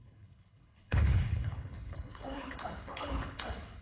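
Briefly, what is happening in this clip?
Table tennis rally in a large hall: the celluloid ball clicking off bats and table.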